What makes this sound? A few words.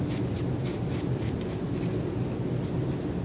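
nail buffer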